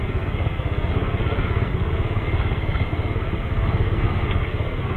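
Small off-road vehicle engine idling steadily, a low, quiet rumble.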